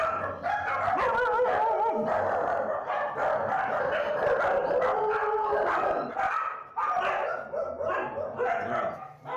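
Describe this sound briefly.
Many kennelled dogs barking at once, a loud, unbroken din of overlapping barks and yaps.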